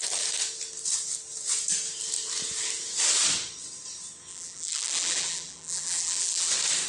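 Silk saree fabric rustling and swishing as it is unfolded and lifted by hand, with a sharper, louder swish about four and a half seconds in.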